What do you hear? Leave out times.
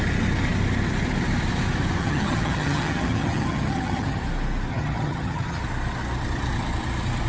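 Massey Ferguson tractors pulling trolleys loaded with soil drive past one after another, their diesel engines running steadily under load.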